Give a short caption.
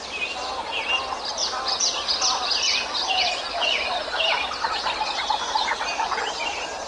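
A chorus of birds chirping and calling over one another.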